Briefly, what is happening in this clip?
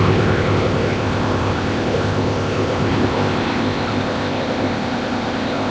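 Isuzu Giga FVZ 285PS truck's diesel engine running on the move, heard inside the cab over road noise, with a steady low drone.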